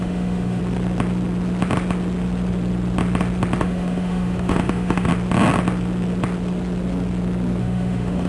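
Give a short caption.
A single visual-cortex simple cell's spikes played through an audio monitor: bursts of rapid crackling clicks over a steady electrical hum.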